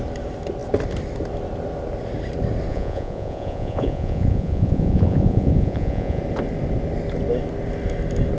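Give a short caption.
Boat motor running steadily with a constant multi-tone hum, over a low rumble that swells a few times.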